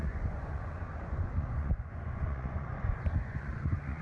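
Wind buffeting the phone's microphone: a continuous low, fluttering rumble. A single thump about two seconds in.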